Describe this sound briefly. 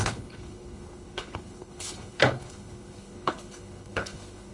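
Indoor door sounds.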